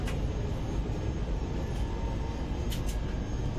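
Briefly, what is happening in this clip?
Steady low rumble of an Indian Railways passenger coach running on the track, heard from inside the coach's corridor.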